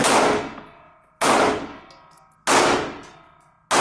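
Four pistol shots fired at a steady pace about a second and a quarter apart, each a sharp crack with a long ringing echo off the walls of an indoor range.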